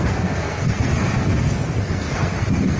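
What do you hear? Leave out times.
Wind buffeting the microphone in uneven low gusts, over the rush of a choppy river.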